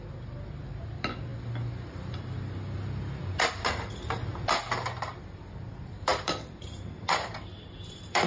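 Claw hammer striking the plastic pieces of a toy coin bank on a stone tile floor: about nine sharp blows at an irregular pace, several in quick pairs.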